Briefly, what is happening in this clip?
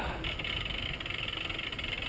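Mountain bike rolling downhill on dirt singletrack: tyres on the dirt and the bike rattling, with wind rumbling on the microphone.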